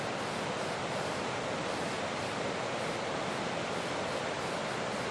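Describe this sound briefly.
Waterfall and river rapids: a steady, even rush of water.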